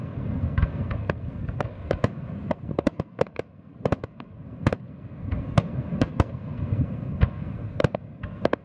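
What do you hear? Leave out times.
Aerial fireworks display.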